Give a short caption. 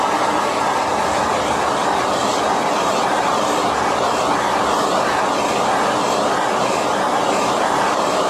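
Small handheld butane torch hissing steadily.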